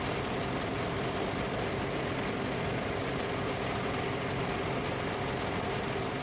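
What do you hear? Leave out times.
Machinery noise of a car ferry making its approach, played at four-times speed so it comes out as a steady mechanical whine.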